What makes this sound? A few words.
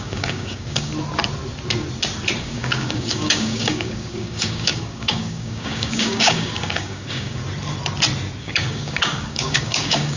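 monkey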